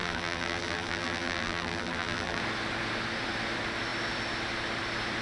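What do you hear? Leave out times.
Airflow rushing over the onboard camera of a radio-controlled FPV glider in flight, with a steady low hum and a thin high whine that shifts up and down in pitch several times.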